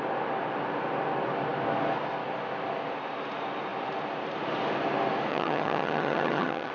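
Diesel locomotive ONT 2101 working hard up a grade with a heavy train of continuous welded rail, its engine running at high power as the train approaches. It grows louder about five seconds in, then drops back suddenly shortly before the end.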